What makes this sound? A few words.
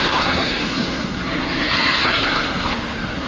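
waves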